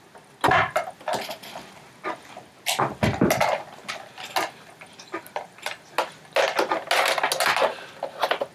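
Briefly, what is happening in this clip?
Handling noise: scattered knocks, clicks and clatter as a plastic sewing machine is moved and turned around on a table.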